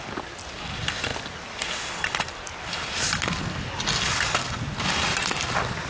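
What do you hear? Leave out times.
Slalom skis scraping and carving over hard-packed snow.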